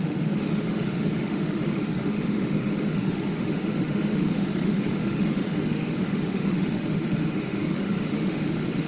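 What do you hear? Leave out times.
Steady cabin noise of a Boeing 757-200 descending on approach, heard from a window seat over the wing: a low, even drone of engines and airflow, with faint steady whining tones above it.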